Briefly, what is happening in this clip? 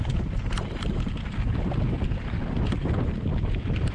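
Wind rumbling on the microphone of a camera riding along on a mountain bike down a dirt forest trail, with frequent clicks and rattles from the bike over the rough ground.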